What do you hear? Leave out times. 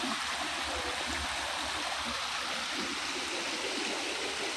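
Water running steadily over small rock-garden waterfalls and along a shallow stream.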